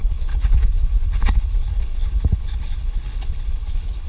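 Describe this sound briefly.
Wind buffeting the camera microphone as a steady low rumble, with scattered footsteps and taps as the person moves along a grassy dirt path.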